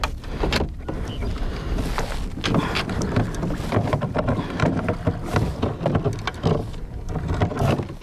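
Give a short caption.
A fishing kayak being pushed with a pole to free it after it stuck on an oyster bed: water sloshing and splashing around the hull, with repeated knocks and scrapes from the pole and the boat.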